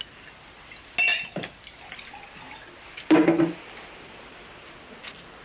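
A drink being poured into a glass, with a few short clinks and knocks of glassware.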